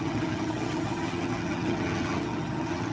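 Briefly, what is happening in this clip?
Tractor-powered forage chopping machine running at a steady pace, a constant engine drone with an even low hum and no let-up.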